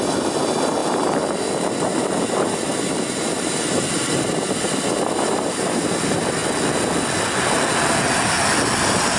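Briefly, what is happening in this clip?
Jet airliner engines running loud and steady on the runway, with a high fan whine above the rumble: first a Boeing 737 MAX.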